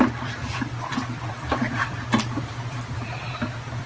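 A spoon stirring sticky slime in a plastic tub: scattered soft clicks, scrapes and small squelches at an uneven pace. A low steady hum runs underneath.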